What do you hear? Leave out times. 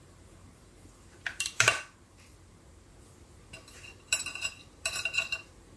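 Small hard kitchen items clinking and rattling together as they are handled: a few light taps.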